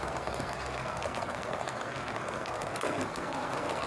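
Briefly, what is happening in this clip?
Model train running along the layout track: a steady rolling rumble of wheels on rail.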